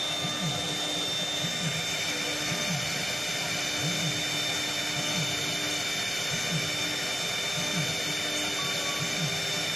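CNC router engraving granite: its HSD 4.5 kW air-cooled spindle whines at a steady high pitch while the small bit grinds into the stone. Underneath, a low sound rises and falls roughly once a second.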